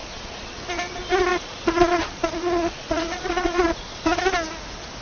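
A flying insect buzzing quietly in a string of short bursts, starting about half a second in and stopping near the end.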